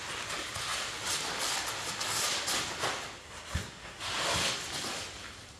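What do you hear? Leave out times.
Irregular rustling and scuffing handling noises.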